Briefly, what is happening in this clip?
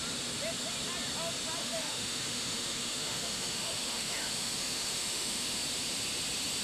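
High-pressure water jet from a KEG Torpedo sewer-cleaning nozzle blasting through a metal pipe at about 2,000 PSI, a loud steady hiss of spray over the running engine and water pump of a Vacall combination sewer cleaner.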